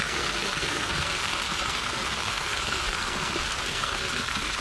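Water carrying catfish fingerlings gushing out of a tipped plastic drum and splashing into a pond, a steady pour.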